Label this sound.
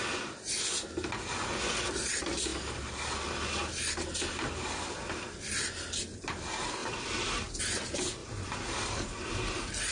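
push cable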